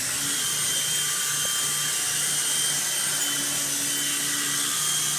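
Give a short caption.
Traxxas DR-1 coaxial RC helicopter's electric motors and rotors whining steadily in flight, the pitch wavering slightly.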